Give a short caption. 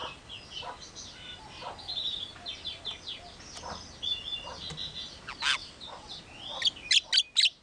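Javan myna chattering: a long run of varied chirps, squeaky whistles and short clicks.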